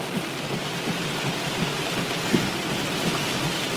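Heavy rain falling on a car's roof and windshield, heard from inside the cabin as a steady, even hiss.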